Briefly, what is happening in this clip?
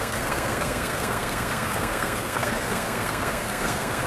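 Steady rain falling, an even hiss with a few sharp ticks scattered through it.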